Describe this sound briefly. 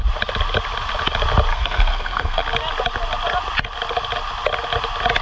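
Waterfall spray pouring onto a camera held in the falls: a dense, loud rush of falling water with drops striking the camera.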